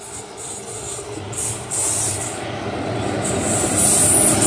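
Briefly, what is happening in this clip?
Indian Railways electric locomotive hauling a goods train, approaching along the rails and growing steadily louder as it draws near, with a high-pitched hiss coming and going on top.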